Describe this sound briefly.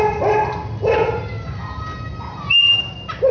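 Chopi blackbird (pássaro-preto) singing: a few short, rich, rasping phrases.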